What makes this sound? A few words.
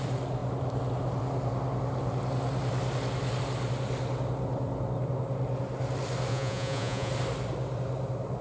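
ship engine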